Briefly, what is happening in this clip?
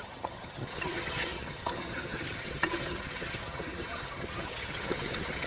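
Chopped tomatoes, just added to a tempering of onions, green chillies and curry leaves, sizzling in hot oil in a clay pot while a spoon stirs them.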